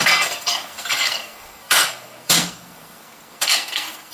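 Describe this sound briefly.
Kitchen pots, pans and utensils clattering.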